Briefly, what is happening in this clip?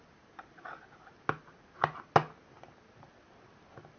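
Hard plastic clicks and knocks from handling a Banpresto Colossal Titan figure and fitting its foot pegs onto its black plastic display base. There are a few single clicks early.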